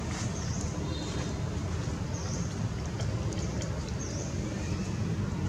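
Outdoor ambience: a steady low rumble with a short, high-pitched chirp repeating about every two seconds and a few faint clicks.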